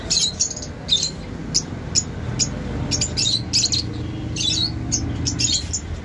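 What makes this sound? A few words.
lovebird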